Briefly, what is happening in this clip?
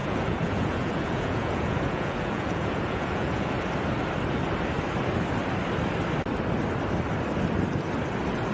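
Ocean surf breaking and washing up a sandy beach: a steady, even rush of water with no single wave standing out.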